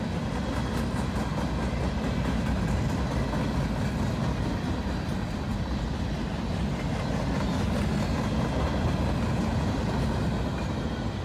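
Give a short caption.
Freight train cars passing close by at speed: steady clatter of steel wheels on the rails, with several thin, high, steady tones ringing over it.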